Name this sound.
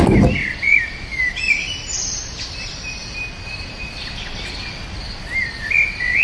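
thump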